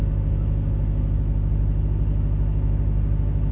waste disposal site between Berlin Gropiusstadt and airport Schönefeld, near village Großziethen. This site was property of the GDR before 1989, but was used by the city of Berlin (West) based on contract.
Sound of a power generator (a guess).
(Sony PCM D50, DPA4060)
Schönefeld, Germany